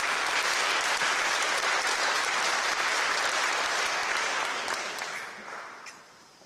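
Audience applauding, the clapping dying away between about four and a half and five and a half seconds in, with a few last scattered claps.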